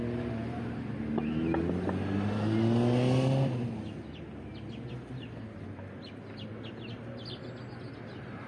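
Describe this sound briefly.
A motor vehicle's engine pulling away.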